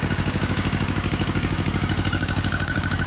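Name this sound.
tractor engine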